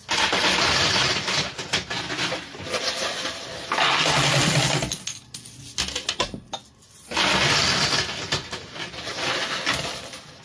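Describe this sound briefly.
Quarters clattering inside a coin pusher arcade machine.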